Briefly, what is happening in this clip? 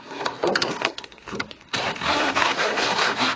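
Wooden frame bow saw cutting through a log with steady back-and-forth strokes, in a long run.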